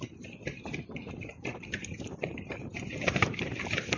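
Black nylon ripstop parachute trousers rustling and crackling as wind flaps the fabric, with a low rumble of wind on the microphone. It grows louder near the end.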